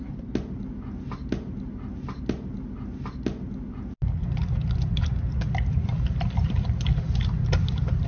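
Husky crunching dry kibble from a bowl: many small quick crunching clicks over a steady low hum, starting about halfway through. Before that, faint single clicks come about once a second.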